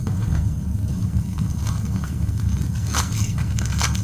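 Plastic blind-basket packaging crinkling and crackling as it is handled and opened, in scattered short bursts with the loudest a little after three seconds in, over a steady low hum.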